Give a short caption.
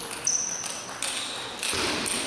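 Table tennis rally.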